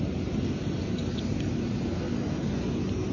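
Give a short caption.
Airliner noise.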